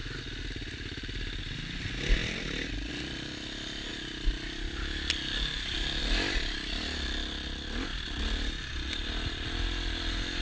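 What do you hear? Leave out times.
New KTM EXC enduro motorcycle's engine being run in, ridden with the throttle rising and falling, heard from the rider's helmet camera with wind buffeting the microphone.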